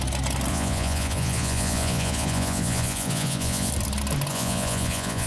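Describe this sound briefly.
Supercharged V8 of a 1969 pro street Camaro idling steadily.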